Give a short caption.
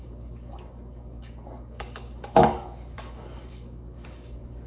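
Wooden spoon scraping and clicking against a small plastic blender cup of thick pesto.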